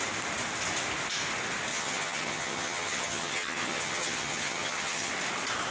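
Steady rain laden with volcanic mud and sand, pattering on surfaces, with scattered sharp ticks of drops and grit striking; the loudest knock comes about three and a half seconds in.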